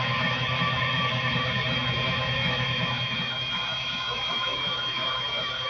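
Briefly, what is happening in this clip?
Electric stand mixer running steadily, its beater whipping mashed potatoes, with a constant motor whine and hum.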